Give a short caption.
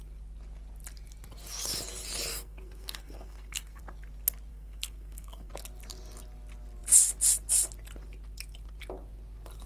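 Close-miked chewing and biting of mouthfuls of mutton curry eaten by hand, with many small mouth clicks.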